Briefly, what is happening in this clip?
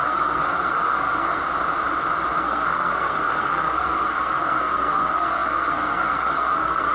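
Steady background machinery noise, an even hiss over a low hum, with no change and no distinct knocks.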